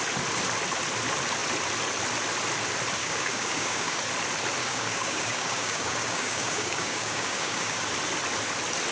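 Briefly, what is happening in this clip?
Shallow rocky forest stream flowing steadily over stones, a constant even wash of water sound.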